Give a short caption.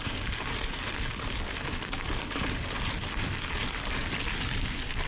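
Mountain bike tyres rolling over a gravel dirt road: a steady crackle of many small clicks over a low rumble, with the bike rattling.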